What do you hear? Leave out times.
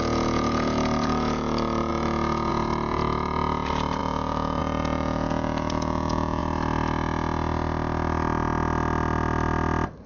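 A few clicks.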